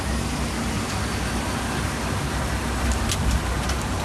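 Airliner cockpit during the landing roll: a steady low rumble of engines and wheels on the runway, with a constant hum and a couple of short clicks about three seconds in.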